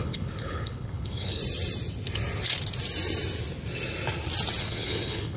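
Loose steel sockets clinking and rattling against each other while a socket set is searched for the right size, in three short bursts with one sharper clink about two and a half seconds in.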